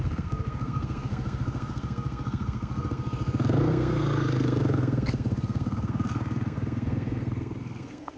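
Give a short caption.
Loud, steady road-traffic noise beside a busy street.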